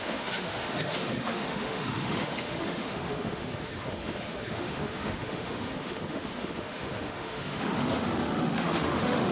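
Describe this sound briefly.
Log-yard machinery running steadily: hydraulic log cranes working their grapples among loaded log trucks, with a few sharp knocks of wood.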